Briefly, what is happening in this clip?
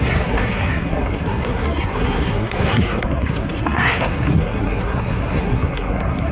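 Steady wind rumble on the microphone over moving water, with a few faint clicks and knocks from handling the fishing rod and reel during the fight with a hooked fish.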